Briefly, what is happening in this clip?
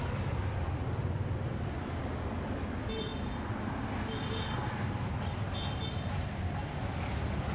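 Busy street ambience.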